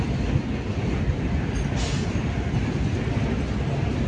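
Goods train of open-top freight wagons rolling along the track, a steady low rumble of wheels on rails. A brief sharper, higher sound cuts in about two seconds in.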